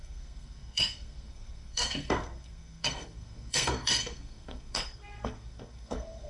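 Kitchen utensils and dishes clinking: about nine sharp clinks, some with a brief ring, starting about a second in.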